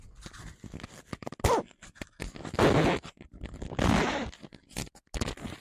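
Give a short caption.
Metal zipper on a plush fleece jacket being worked open and shut, its slider scraping along the teeth, with the fleece rustling under the hands. Short scrapes and crackles throughout.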